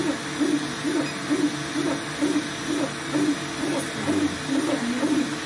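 Elegoo Neptune 4 Plus 3D printer's stepper motors whining as the print head moves back and forth laying down filament, a tone that rises and falls a little over twice a second.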